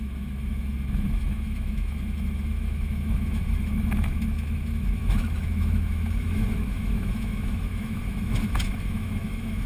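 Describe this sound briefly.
Vehicle engine droning under load as it climbs, heard from inside the cabin together with road noise.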